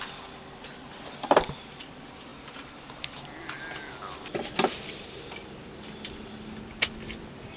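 A few sharp, light metallic clicks, a couple of seconds apart, from pliers and a broken bit being worked out of a cordless rotary tool's collet.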